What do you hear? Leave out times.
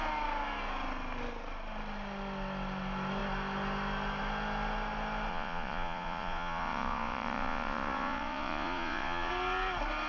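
Racing motorcycle engine at full race pace, its pitch climbing under throttle and dropping sharply at the gear changes.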